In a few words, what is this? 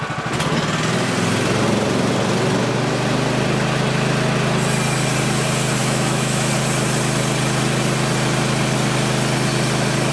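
sawmill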